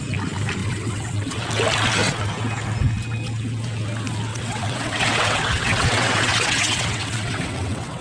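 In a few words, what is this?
sea waves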